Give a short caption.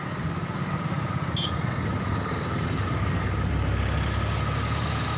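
Road traffic noise.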